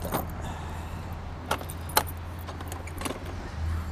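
A few sharp metallic clicks and rattles as the folding entry door of an old, rusted bus is worked open by hand, over a low steady hum.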